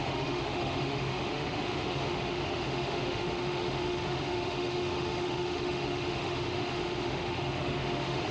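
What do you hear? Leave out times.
Rail grinder's diesel engines running steadily at idle: a loud, even drone with a constant hum.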